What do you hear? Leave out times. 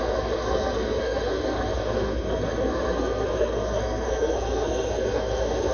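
Jeweler's gas torch flame hissing steadily, heating a sterling silver piece to flow the solder under a bezel.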